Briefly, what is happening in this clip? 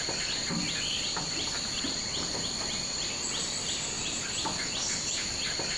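Forest insects droning steadily in high-pitched tones.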